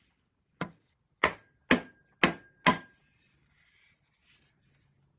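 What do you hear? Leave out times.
Hardwood chair-rim parts knocked together as a wedged-nail tenon joint is tapped home. A few light taps come first.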